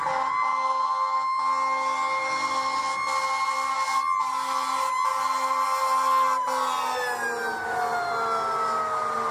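Fire engine's siren held at a steady high pitch, then sliding steadily down in pitch from about seven seconds in as the engine passes close by.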